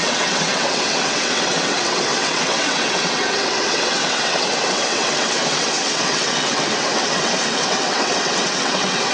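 Empty intermodal flatcars of a Union Pacific freight train rolling past: loud, steady, unbroken wheel-on-rail noise.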